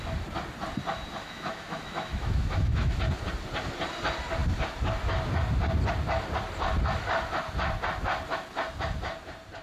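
Steam locomotive working as it backs a train of coaches: steam hissing with a quick, regular beat of about four strokes a second, fading away near the end.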